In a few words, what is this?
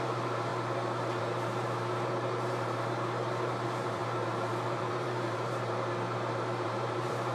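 fan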